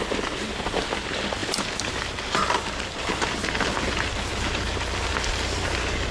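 Mountain bike riding down a dirt trail: steady tyre and rushing-air noise with a few sharp knocks and rattles, the loudest about two and a half seconds in. The low wind rumble on the microphone grows louder near the end.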